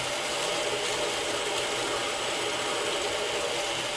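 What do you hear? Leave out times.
Belt grinder turning slowly while the point of a large drill bit, held by hand, scrapes shavings off its spinning wheel: a steady rasping scrape.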